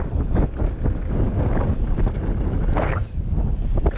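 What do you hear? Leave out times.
Wind buffeting the action camera's microphone on a Scott Voltage 720 downhill mountain bike riding fast down a dirt trail, over a steady rumble of the tyres. Short knocks and rattles come through as the bike hits bumps.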